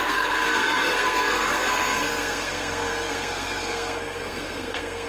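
Wood lathe running with a turning tool cutting a dry pear limb: a steady hiss of the cut over the lathe's motor whine. The cutting hiss fades and stops about four seconds in, leaving the lathe running, and a light click follows.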